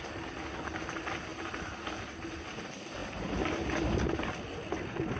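Mountain bike rolling over a dirt trail: tyres crunching and the bike rattling. About three and a half seconds in it gets louder, a run of bumps and knocks as the bike drops down a steep dirt slope.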